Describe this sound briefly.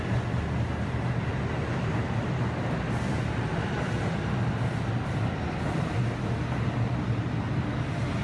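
New York City Subway train of R46 cars approaching through the tunnel and entering the station.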